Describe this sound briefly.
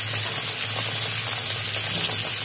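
Flour-coated milkfish tails frying in hot oil in a wok: a steady crackling sizzle.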